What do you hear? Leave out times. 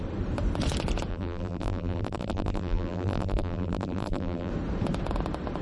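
Car driving on a city street, heard from inside: a steady low road rumble under a dense, irregular crackling rattle of many rapid clicks.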